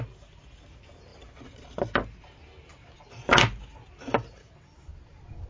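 Wooden joint pieces being handled: about six short wooden knocks as the blocks are set against each other and on the workbench, including a quick double knock about one and a half seconds in and the loudest one a little past halfway.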